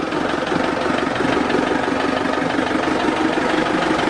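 Volvo Penta TMD22 four-cylinder turbo diesel idling steadily just after starting, heard close up through the open engine hatch.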